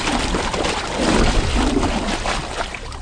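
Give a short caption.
Water sloshing and trickling in an open seal hole in the sea ice.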